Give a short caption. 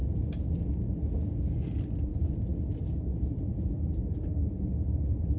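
Steady low rumble of a commuter train running at speed, heard from inside the carriage: wheels on rail and running gear, with a few faint clicks.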